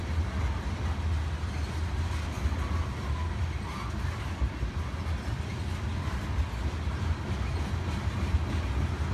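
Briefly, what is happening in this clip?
Freight train of oil tank cars rolling past close by.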